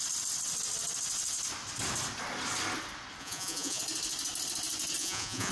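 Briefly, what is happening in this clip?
A 4 m wide fully automatic single-wire chain link fence machine running as it weaves wire into diamond mesh.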